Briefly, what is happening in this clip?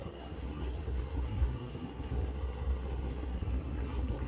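A boat's engine running steadily under way, with a constant low rumble and a steady hum beneath a wash of noise, heard from on board.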